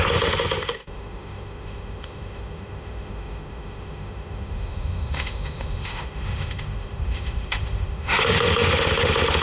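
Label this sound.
motorcycle engine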